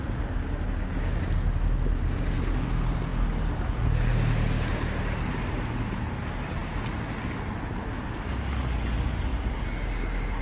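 Road traffic noise, getting louder for a moment about halfway through as a vehicle passes close.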